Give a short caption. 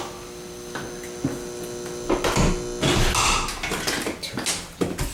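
Steady electrical hum.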